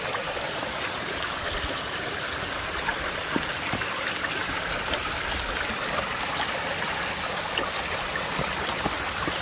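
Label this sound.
stream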